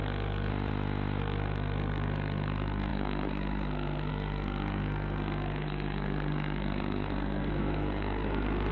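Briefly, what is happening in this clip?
FPV racing quadcopter's brushless motors heard through the onboard camera: a steady hum while the quad sits on the ground.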